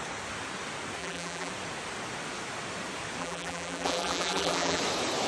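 Mountain stream rushing over rocks: a steady rush of water that gets louder about three and a half seconds in.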